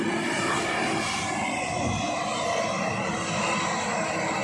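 Mitsubishi Triton pickup's engine working under load as the truck climbs through deep mud: a loud, steady drone with one held tone, easing slightly for a moment before building again.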